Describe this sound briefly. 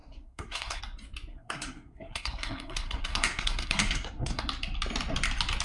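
Typing on a computer keyboard.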